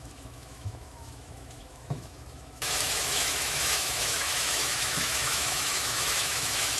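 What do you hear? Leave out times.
Ground beef, bell pepper, tomato and ketchup sauce frying in a pan.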